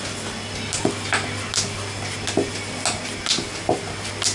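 Wooden rolling pin rolling out poori dough on a hard surface: about ten short, sharp clicks and knocks at irregular intervals as the pin is rolled back and forth, starting about a second in.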